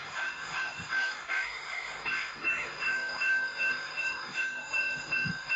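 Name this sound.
crossing bell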